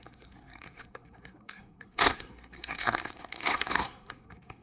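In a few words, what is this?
foil wrapper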